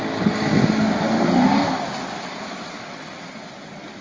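Speedboat engine running at speed as the boat turns hard, a steady drone that fades away over the last few seconds as the boat moves off.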